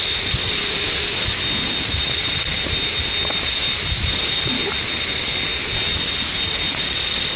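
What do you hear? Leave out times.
LaserPecker 4 laser engraver at work marking a coloured-aluminium card: a faint, steady high-pitched whine over a low hiss.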